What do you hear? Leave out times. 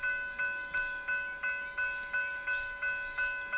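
Railway level-crossing bells, General Signals Type 3, ringing continuously with fast, evenly spaced strokes while the crossing's warning lights flash and the boom gates are lowered.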